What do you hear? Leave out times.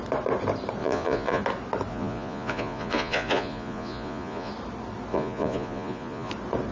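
Plastic Littlest Pet Shop figures and toy furniture handled and set down on a tabletop.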